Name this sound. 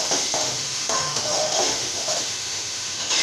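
frying pan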